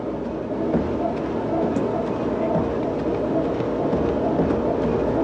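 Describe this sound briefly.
Motorized treadmill running steadily under a man walking near a jog during an exercise stress test, his footfalls on the moving belt.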